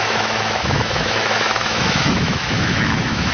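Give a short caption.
Sikorsky S-76 air ambulance helicopter lifting off and climbing away: a loud, steady, rapid beat of the main rotor.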